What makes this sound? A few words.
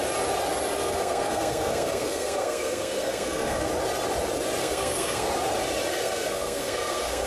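hum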